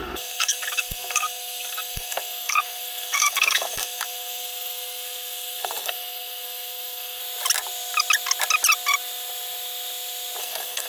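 Soldering a row of header pins on a printed circuit board: scattered short ticks and crackles from the iron tip and melting solder and flux on the pins, coming in small clusters over a faint steady hum.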